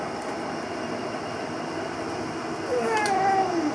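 A cat meowing once, about three seconds in: a single call of about a second, falling in pitch.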